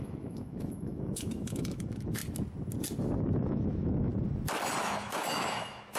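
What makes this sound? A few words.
pistol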